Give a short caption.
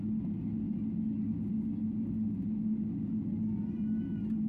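Steady low cabin drone inside a Boeing 777-300ER airliner, a constant hum with an even rush over it and no change in pitch.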